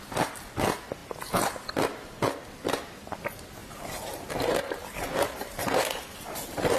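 Frozen matcha ice crunching as a chunk is broken off the block and bitten and chewed: sharp crunches about two a second, easing off around three and a half seconds in and then starting again.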